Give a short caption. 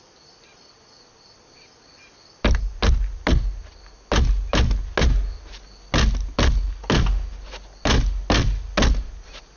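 Hammer blows thudding through a plywood roof deck: about two dozen strikes in quick groups of three or four, like nails being driven home.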